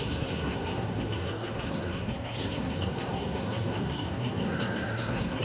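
Forest ambience of insects and birds: a dense run of short high chirps with a thin steady high tone beneath them, and a few brief whistled notes.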